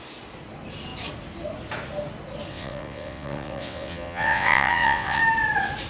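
A rooster crowing once, about four seconds in: one long call of nearly two seconds that drops in pitch at the end.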